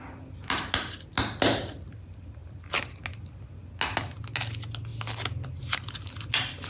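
A clear-and-pink plastic ball capsule being handled and pulled apart: a series of sharp plastic clicks and snaps. Four come in quick succession between a half and two seconds in, a few more come in the middle, and a dense cluster comes near the end.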